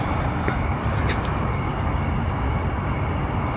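Crickets trilling steadily in a high, even tone, over a low, constant rumble.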